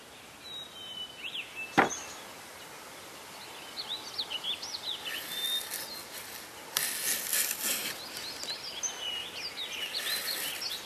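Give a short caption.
Small birds chirping and twittering.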